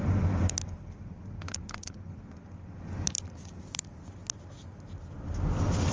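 Car cabin noise while driving: a steady low engine and road rumble, with scattered sharp clicks and taps at irregular moments.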